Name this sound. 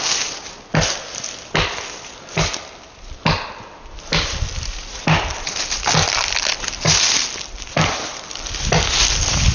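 footsteps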